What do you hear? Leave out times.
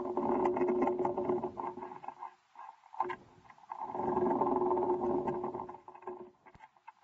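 Mini electric screwdriver driving screws into a 1:18 scale RC car chassis.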